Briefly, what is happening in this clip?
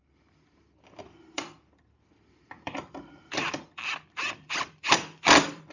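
Small cordless power tool running nuts down onto bolts in short trigger bursts, each with a thin high whine. There are a few single pulls.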